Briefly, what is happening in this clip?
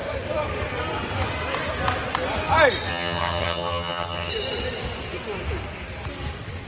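Basketball game sounds in a gym.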